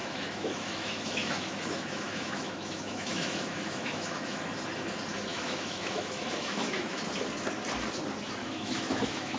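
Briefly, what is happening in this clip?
Steady rushing noise like running water.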